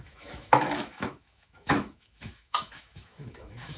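A plastic drain pan being handled and set down on a concrete floor: a few hollow knocks and scrapes, the loudest a sharp knock about a second in.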